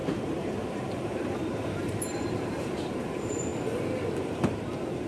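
Steady roar of a street-food stall's gas burners under the griddle and frying wok, mixed with street noise. About three-quarters of the way through comes a single sharp metal tap, a spatula against the iron griddle.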